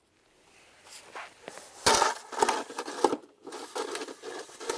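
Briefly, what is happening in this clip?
Snow shovel scraping and scooping snow, mixed with boots crunching in snow.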